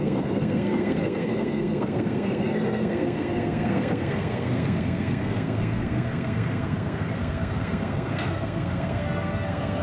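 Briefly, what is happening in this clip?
A diesel-electric locomotive passes close by hauling a rake of new stainless-steel passenger coaches.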